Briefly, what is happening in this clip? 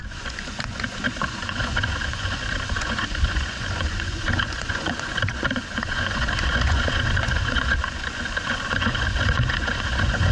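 Steady rain during a thunderstorm.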